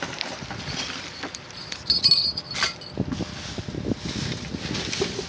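Plastic bags and foil gift wrap crinkling and rustling in irregular bursts as trash is rummaged through by hand, heavier from about halfway through.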